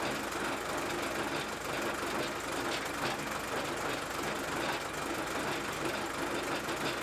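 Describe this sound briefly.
Ford farm tractor's engine running at low speed, its PTO turning the Bush Hog 305 rotary cutter's gearbox and stump-jumper pan with the blades off: a steady mechanical run with a continuous rattle from the cutter.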